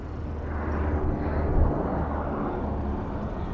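A motor vehicle passing close by: its noise swells about half a second in and fades toward the end, over a low steady rumble.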